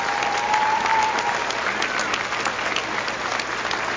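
Large audience applauding steadily, many hands clapping at once, with a thin high tone held for about a second and a half near the start.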